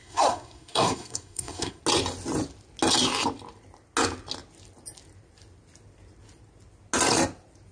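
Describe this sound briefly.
Frying in a kadai hisses steadily.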